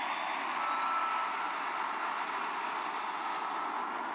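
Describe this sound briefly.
Embraer E-170 twin turbofan jet spooling up for takeoff.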